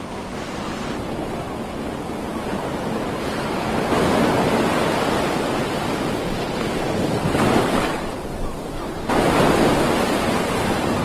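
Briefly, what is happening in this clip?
Ocean surf breaking on a rocky shore.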